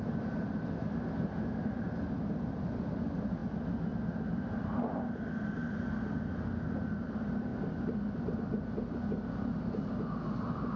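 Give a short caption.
Running noise of a Tokaido Shinkansen Nozomi heard inside the car at speed: a steady rumble with a high whine over it. There are two brief clicks along the way.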